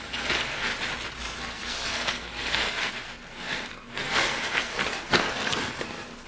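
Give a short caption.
Plastic bags and plastic food packaging rustling and crinkling as groceries are unpacked and handled.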